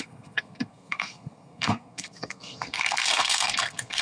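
Chrome trading cards clicking as they are flicked through a stack in the hand, then, about two and a half seconds in, a foil card pack crinkling and tearing as it is ripped open, in several bursts.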